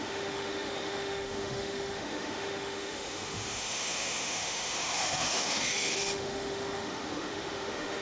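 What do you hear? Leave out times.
Water pump on a valve test rig starting up.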